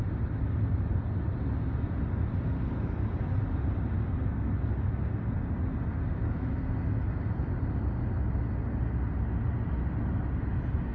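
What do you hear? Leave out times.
Car driving at highway speed heard from inside the cabin: a steady low rumble of tyres, engine and wind, with a faint steady hum underneath.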